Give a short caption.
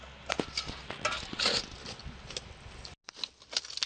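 Irregular crunches, scrapes and small knocks from work in gritty sand or earth.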